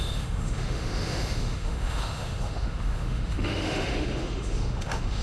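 Rural outdoor ambience: a steady low rumble with scattered faint bird chirps, and a single click about five seconds in.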